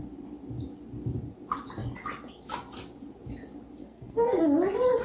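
Kitchen prep at the counter: scattered knife taps and clatter on a cutting board while food is chopped, with a short wavering vocal sound about four and a half seconds in.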